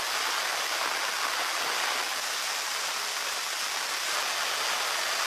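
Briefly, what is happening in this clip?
Heavy rain falling steadily, an even dense hiss.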